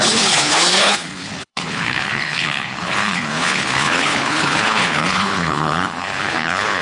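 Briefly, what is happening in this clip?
Sport quad's engine revving hard on a dirt track, the pitch climbing and falling repeatedly with the throttle.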